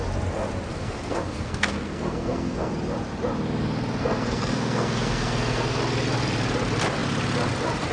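A vintage motor vehicle's engine is running, louder through the middle as a car drives up. A sharp knock comes about two seconds in, like a car door shutting.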